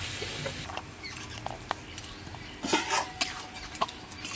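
Metal spatula stirring a wet chicken and potato curry in a metal pot, with irregular scrapes and knocks against the pot's sides, most of them bunched about three seconds in.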